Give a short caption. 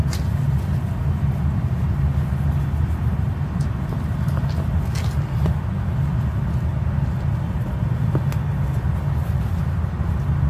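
A steady low rumble throughout, with a few faint clicks and rustles from hands handling the seat upholstery and foam.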